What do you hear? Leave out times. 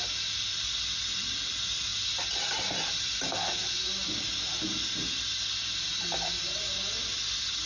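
A pot of water boiling with a steady hiss, with metal tongs clicking and knocking against the pot now and then as napa cabbage and greens are stirred in it.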